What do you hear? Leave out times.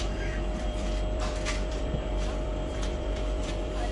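Inside a city bus: the bus's steady low hum.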